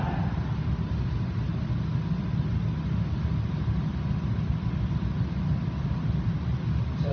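Steady low background rumble, with short bits of a man's speech at the very start and again near the end.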